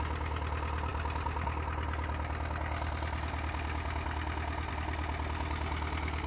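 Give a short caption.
1940 Allis-Chalmers UC tractor's four-cylinder engine idling steadily, a low, even running note with no change in speed.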